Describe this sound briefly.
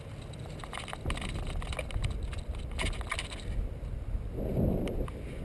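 A bicycle rolling along a paved path, with steady wind rumble on a handlebar-mounted camera's microphone and a few sharp rattles and clicks from the bike over bumps.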